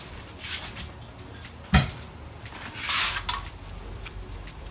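Metal hand tools clinking and scraping against a cast-iron engine block, with one sharp metal knock about two seconds in.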